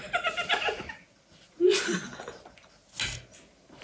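Soft giggling in two short spurts, with a single sharp click a little past three seconds in.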